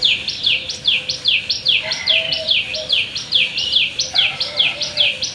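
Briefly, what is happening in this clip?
A bird calling over and over.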